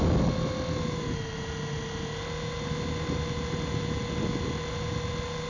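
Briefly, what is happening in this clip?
Syma S107C mini RC coaxial helicopter's electric motors and rotors, heard from its own onboard camera.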